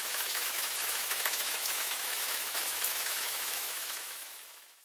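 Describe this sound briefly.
Steady rain falling on a surface, with scattered tiny drop ticks.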